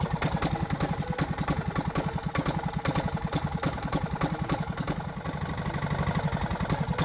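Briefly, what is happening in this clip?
Small boat engine running steadily at low revs, with an even, rapid chugging.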